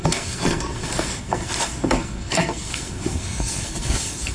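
Cotton fabric rustling and a scattered series of light, irregular clicks as the cloth is handled and pulled out from under a sewing machine's presser foot, with the machine stopped.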